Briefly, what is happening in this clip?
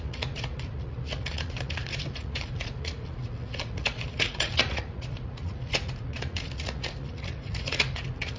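A tarot deck being shuffled by hand while cards are drawn.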